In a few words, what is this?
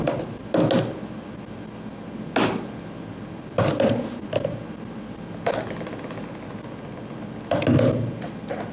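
keyboard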